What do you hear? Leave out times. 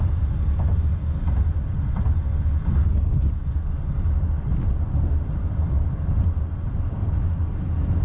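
Steady low rumble of a car driving at road speed, heard from inside the cabin: tyre and engine noise.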